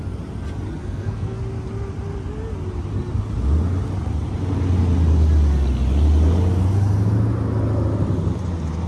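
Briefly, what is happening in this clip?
Street traffic.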